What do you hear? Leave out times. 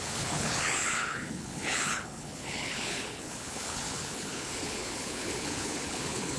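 Handheld car-drying blower running, a loud steady rush of air blasting water off the car's paint and glass. The rush swells and changes in tone several times.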